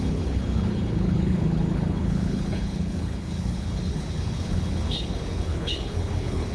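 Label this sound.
vehicle engine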